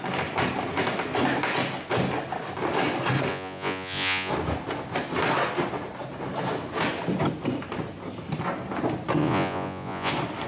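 Irregular scraping, rustling and light knocks of electrical wire being pulled through drilled holes in a small boat's deck panel, with hands brushing and bumping against the hull.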